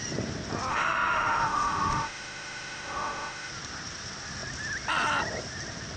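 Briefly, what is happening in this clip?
Little egret giving a series of about five harsh, croaking calls.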